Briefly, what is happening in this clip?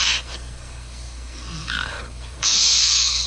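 A woman hissing sharply through her teeth in the manner of the Bride of Frankenstein.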